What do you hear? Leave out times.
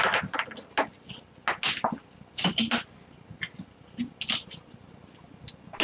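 Scattered short clicks and knocks at irregular intervals, like handling noise at a wooden table.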